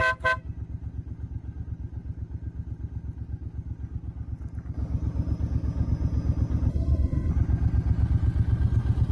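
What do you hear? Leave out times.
Suzuki C50 motorcycle's V-twin engine idling with a steady pulse.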